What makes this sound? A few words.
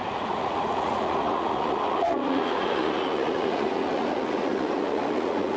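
diesel locomotive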